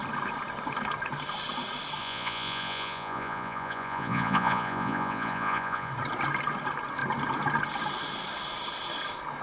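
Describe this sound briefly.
Scuba diver breathing underwater through a regulator.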